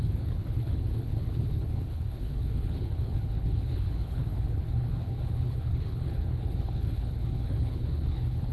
Nangan Township, Taiwan - On a yacht
Aboard yacht, Sound of the waves